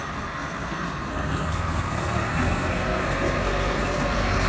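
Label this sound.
car engine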